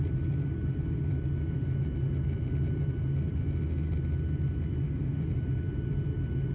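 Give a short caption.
Jet airliner cabin noise during the climb after takeoff: a loud, steady rumble of engines and airflow, with a faint steady high whine over it.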